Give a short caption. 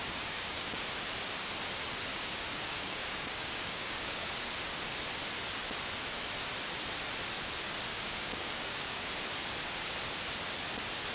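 Loud, steady hiss like static or white noise, bright and unchanging throughout.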